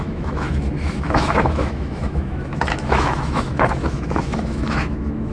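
A page of a hardcover picture book being turned by hand: several bursts of paper rustling and sliding, loudest a little over a second in and again around three to four seconds in.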